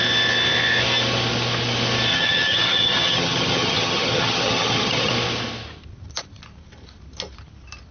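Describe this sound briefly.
Table saw running and cutting V-grooves into a hard maple block, with several louder spells where the blade bites and a high ringing whine rises.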